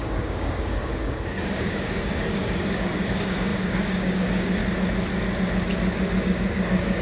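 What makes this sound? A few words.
engine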